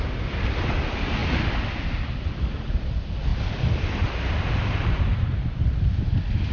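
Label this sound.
ocean waves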